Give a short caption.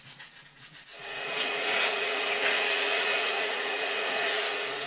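Primed steel fuel tank being dry-sanded by hand with a sanding foam pad.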